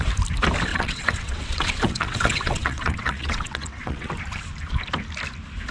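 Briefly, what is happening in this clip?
Water splashing and lapping irregularly against a plastic kayak's hull on open water, over a steady low rumble of wind on the microphone.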